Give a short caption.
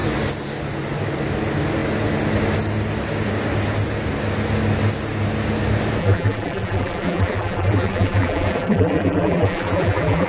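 Paint spray booth ventilation fans running: a steady rush of air over a low hum.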